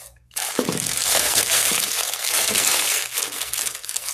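Clear plastic bag crinkling as a car radio head unit is pulled out of it, starting about a second in.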